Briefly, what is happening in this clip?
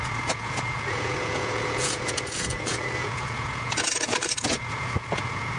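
A steady low hum with scattered metal knocks and clinks while the steel bracket is set in a bench vise.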